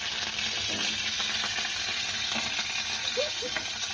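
Curry leaves, dry red chillies and whole mustard seeds sizzling steadily in hot oil in a kadai: the tempering for a dal.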